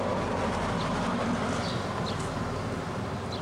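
Steady background noise, a hiss with a low rumble, with a few faint short chirps.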